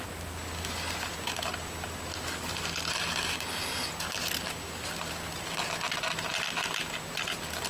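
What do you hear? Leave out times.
Irregular bursts of small clicks and taps: baby tortoises biting and scraping at a plastic toy car with their beaks, with light rustling on cardboard.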